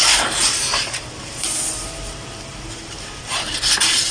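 Thin newsprint pages of a thick Shonen Jump manga magazine being turned by hand: two soft paper rustles, one right at the start and another about three and a half seconds in.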